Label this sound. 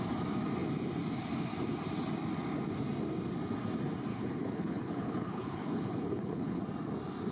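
jet aircraft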